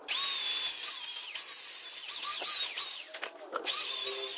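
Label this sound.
angle grinder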